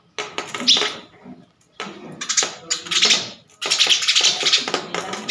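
House sparrows chirping in three bursts of rapid chirps with short pauses between them. This is the agitated calling of a sparrow fighting its own reflection in a mirror.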